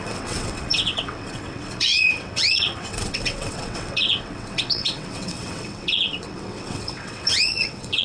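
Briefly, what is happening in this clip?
European goldfinch calling repeatedly.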